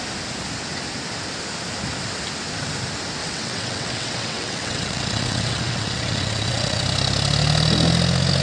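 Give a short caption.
Steady rushing noise.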